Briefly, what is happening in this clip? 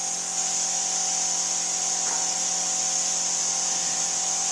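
Air compressor running steadily under the hiss of a compressed-air spray gun spraying finish onto wood.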